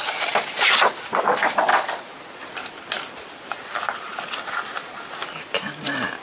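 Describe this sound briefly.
Scissors cutting a sheet of paper.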